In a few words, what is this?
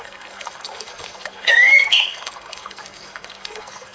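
bulbul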